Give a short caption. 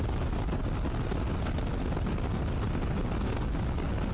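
Honda Africa Twin DCT's parallel-twin engine accelerating.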